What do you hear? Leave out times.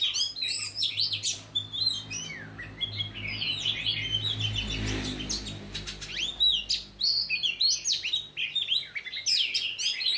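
Several caged female oriental magpie-robins singing against each other, a dense, continuous stream of varied whistles and chirps.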